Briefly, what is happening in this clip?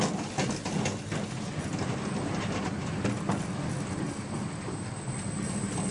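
A small steel roller coaster's train running along its track, heard from on board: a steady, loud wheel rumble with constant clatter and rattling.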